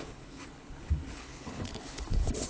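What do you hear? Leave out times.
Scattered clicks, knocks and rustling of people moving about and handling things in a small enclosed room, with a few louder knocks spread through.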